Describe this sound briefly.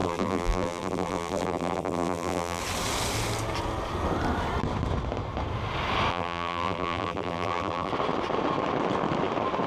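Fireworks going off overhead.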